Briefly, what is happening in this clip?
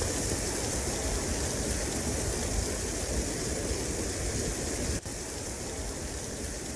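Steady hiss and patter of wet snow falling on the tent and the surrounding woods during a snow storm.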